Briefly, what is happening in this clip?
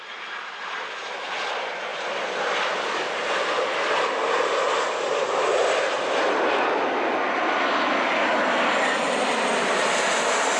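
Jet airliners passing low overhead on landing approach, engine noise building to a loud, steady roar with sweeping tones that glide down and up as each aircraft goes over. The sound breaks off abruptly a couple of times where one pass cuts to the next.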